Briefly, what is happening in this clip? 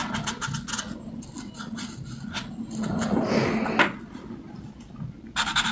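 Felt-tip marker scratching across a colouring-book page in several short bursts of strokes with pauses between.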